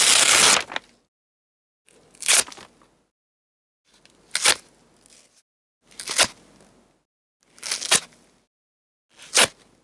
Sound effects > Objects / House appliances
Tearing up the paper 2
The sound of paper tearing. Recorded using Tascam Portacapture X8. Please write in the comments where you plan to use this sound. I think this sample deserves five stars in the rating ;-)